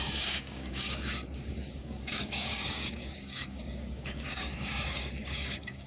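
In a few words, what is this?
scraping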